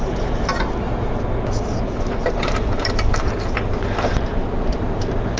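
Fabric harness tape being unrolled and wrapped around speaker wires, with irregular small clicks and rustles as the wiring and plastic speaker bracket are handled; a sharp click about five and a half seconds in.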